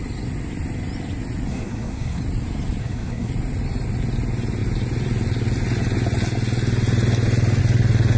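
A motorcycle passing by, its engine growing louder over several seconds to a peak near the end, then fading.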